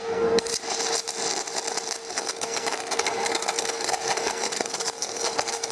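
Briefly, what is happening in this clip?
Stick-welding arc from a 7018 rod on half-inch steel plate.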